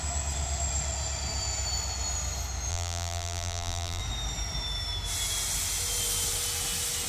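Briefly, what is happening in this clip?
Indian Railways diesel locomotive passing close by.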